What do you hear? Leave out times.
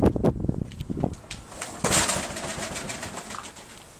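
Handling noise from a handheld camera being carried: irregular knocks and clicks.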